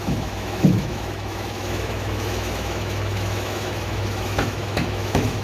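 A steady low machine hum throughout, with a few short metal knocks and clinks as a spanner and fittings are worked on a cast-iron piston water pump, most of them in the last second and a half.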